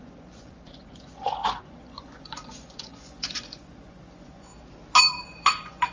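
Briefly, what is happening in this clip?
Tea poured from a stainless steel pitcher over ice cubes in plastic cups: liquid splashing onto the ice, with sharp knocks and clinks as the pitcher and cups are handled.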